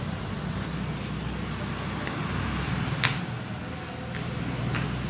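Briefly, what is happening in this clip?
A motor vehicle engine running steadily nearby, a low hum throughout. A few short clicks or knocks sound over it.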